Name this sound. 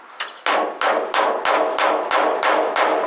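hammer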